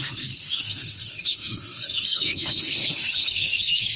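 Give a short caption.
Many small birds chirping continuously, a dense overlapping twitter with no pause.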